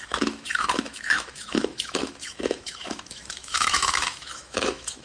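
Teeth biting and crunching through sticks of frozen coloured ice, a sharp crunch about twice a second, then the sound cuts off abruptly near the end.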